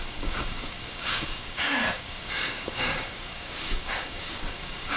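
A man's laboured breathing during a seizure: a few irregular, forceful breaths and gasps, the loudest about two seconds in carrying a short falling groan.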